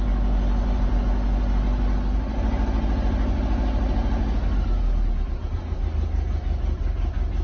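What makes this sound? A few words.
car engine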